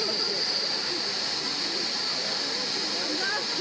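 Steady, loud rushing noise of the electric blower fan that keeps an inflatable bouncy castle blown up, running without change, with voices faintly over it.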